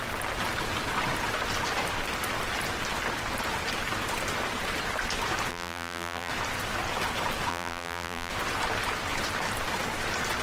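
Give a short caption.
Steady rain: a dense, even patter of many small drops that never pauses.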